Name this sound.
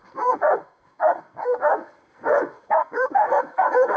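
dog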